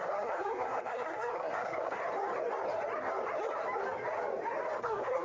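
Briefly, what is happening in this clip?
A pack of shelter dogs barking and yelping together in a continuous, overlapping din.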